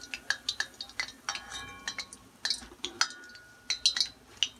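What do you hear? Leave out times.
Metal perforated spoon clinking and scraping against a karai while lifting a deep-fried pitha out of the oil: many sharp clinks, some ringing briefly.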